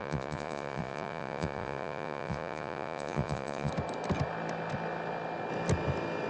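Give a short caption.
ASUS X543UA laptop's cooling fan running steadily with a high whine, a noise likened to a jet engine. Irregular clicks sound over it.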